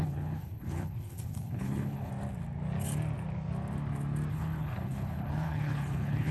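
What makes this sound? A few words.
race truck engine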